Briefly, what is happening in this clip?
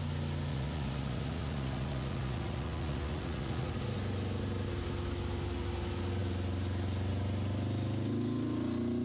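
Yamaha R3's 321 cc parallel-twin engine running on a chassis dyno.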